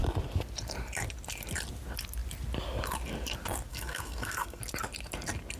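A child chewing Sun Chips close to a clip-on microphone: irregular crisp crunches throughout.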